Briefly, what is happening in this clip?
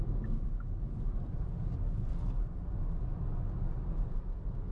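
Steady in-cabin rumble of a Hyundai i30 Fastback N-Line with the 1.4 T-GDi turbo four-cylinder cruising at about 100 km/h: low engine hum mixed with tyre and road noise.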